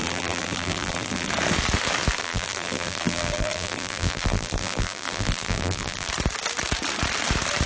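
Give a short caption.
Strings of firecrackers going off in an unbroken, rapid crackle of bangs, with no let-up.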